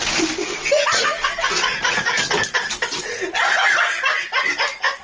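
Person laughing in short, breathy bursts, with a louder run of laughter about three and a half seconds in.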